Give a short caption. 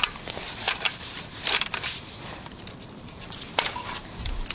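A metal spoon clinking and scraping against titanium camp pots and a pan during eating, in scattered sharp clicks and short scrapes.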